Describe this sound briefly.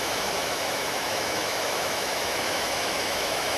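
Handheld hair dryer blowing steadily while drying wet hair.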